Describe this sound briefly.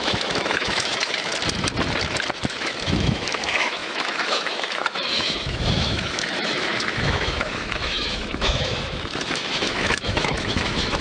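Scott Voltage FR 730 downhill mountain bike rolling fast down a dirt trail: steady tyre noise on dirt, constant rattling of the bike with irregular low thumps over bumps, and wind on the microphone.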